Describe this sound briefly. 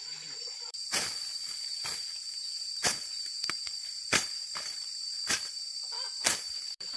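Insects shrilling steadily at two high pitches.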